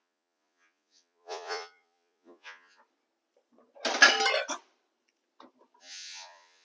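Metal kitchen pots and utensils clanking in a few separate clatters, the loudest about halfway through, followed by a brief hiss near the end.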